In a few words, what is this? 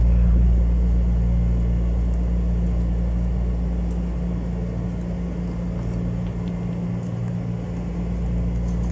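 mechanical hum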